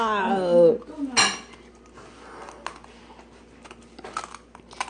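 Dachshund chewing on a crispy fried pork-leg bone: sharp clicks and crunches of teeth on bone and crackling skin, scattered irregularly, with one loud crack about one and a half seconds in. A drawn-out falling voice sounds in the first second.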